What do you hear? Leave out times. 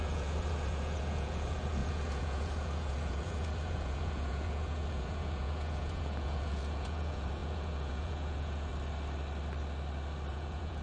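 Massey Ferguson 399 tractor's six-cylinder diesel engine running steadily under load while pulling a plow through the soil. It grows gradually fainter as the tractor moves away.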